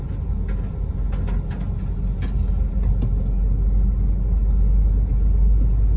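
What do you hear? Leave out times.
Low, steady rumble of a car heard from inside its cabin as it creeps forward in slow traffic.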